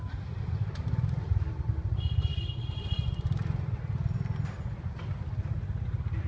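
Street-market background: a steady low rumble of motorbike traffic, with a brief high tone lasting about a second, about two seconds in, and a few small clicks.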